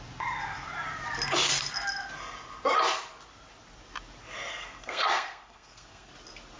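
Three short, loud bursts of breathy noise, a second or two apart, with faint pitched calls underneath early on.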